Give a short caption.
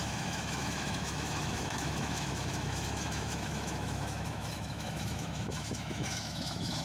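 John Deere 5042D tractor's diesel engine running steadily under load while it pulls and drives a square straw baler through the field.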